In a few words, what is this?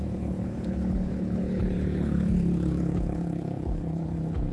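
vehicle engine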